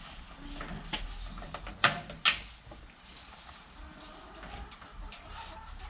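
Two loud, sharp knocks about two seconds in, half a second apart, among lighter clatter and knocking, over a low steady rumble.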